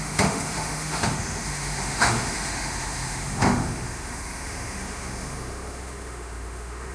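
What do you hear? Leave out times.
Mitsubishi Canter dump truck's diesel engine running and rising in speed as it drives the hydraulic hoist to tip up the loaded bed.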